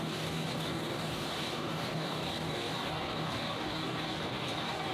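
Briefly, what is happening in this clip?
John Deere 2038R compact tractor's three-cylinder diesel running under load while driving a flail mower through tall brush.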